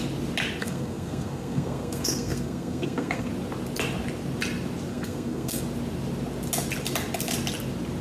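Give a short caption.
Boiled crawfish being peeled and eaten by hand.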